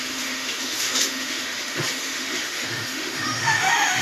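A rooster crowing near the end, one drawn-out call ending in a held note, over a steady low hum and a few dull thumps.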